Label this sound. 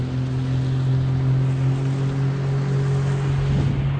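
boat motor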